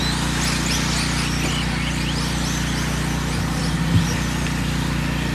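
Electric RC short course trucks racing, their motors whining up and down in pitch as they accelerate and brake, over a steady low hum. One short knock a little past halfway.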